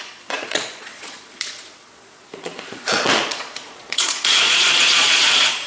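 Small cordless electric screwdriver running steadily for about a second and a half near the end, driving a screw into a nylon gel blaster gearbox shell. Before it come a few light clicks and a sharp knock about three seconds in.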